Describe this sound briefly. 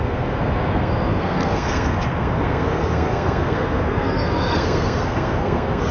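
Steady low rumble of city traffic and wind on the microphone.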